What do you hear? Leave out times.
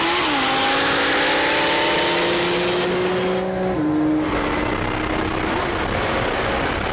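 A car engine pulls hard through the gears, its pitch climbing and dropping back at each upshift.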